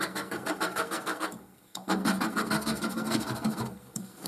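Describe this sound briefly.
Scratching the coating off a paper scratchcard with quick back-and-forth strokes.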